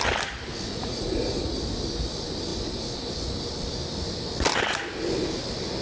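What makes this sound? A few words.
rifle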